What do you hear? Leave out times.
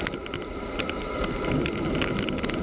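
A bicycle's knobby tyre rolling over snow-covered lake ice, mixed with wind buffeting the bike-mounted camera's microphone. A steady faint hum sits on top.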